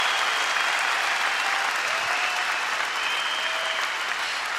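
A large audience applauding, the clapping slowly dying away.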